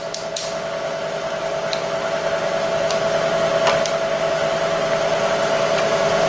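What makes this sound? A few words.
milling machine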